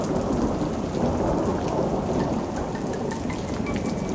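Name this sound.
thunderstorm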